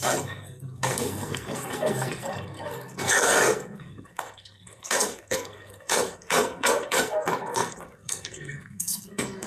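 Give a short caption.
A metal ladle stirs thick chicken roast gravy in an aluminium kadai, with wet scraping and slopping.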